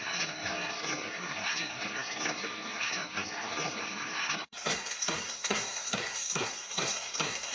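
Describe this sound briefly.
Metal stamping press working sheet metal, a dense, continuous metallic clatter.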